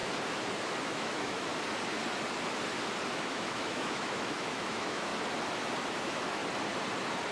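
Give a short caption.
Fast-flowing, silt-laden mountain river rushing over boulders: a loud, steady, unbroken wash of water noise.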